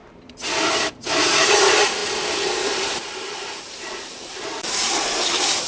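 Water jetting from a garden hose spray nozzle onto a hot engine bay and hissing and splashing on the metal. It starts about half a second in, breaks off briefly just after, then goes on.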